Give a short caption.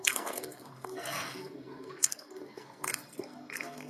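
Eating sounds.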